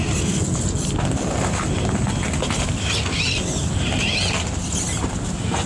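Axial SCX24 Jeep Gladiator 1/24-scale RC crawler climbing over boulders, its tyres and chassis making many small clicks and scrapes on rock and dry leaves.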